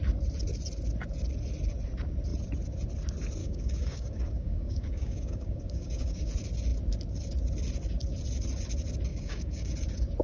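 Pencil lead scratching across paper in continuous back-and-forth shading strokes, with small ticks as the tip meets the page. The scratching eases off near the end.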